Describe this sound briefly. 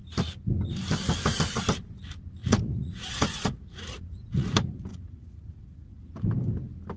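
Cordless drill run in several short bursts, drilling into a wooden frame.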